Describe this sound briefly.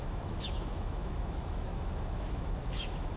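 A bird chirping.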